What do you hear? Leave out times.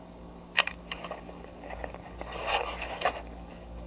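Handling noise at an opened air-conditioner condenser unit.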